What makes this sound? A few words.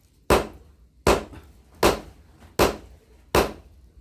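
hammer on anvil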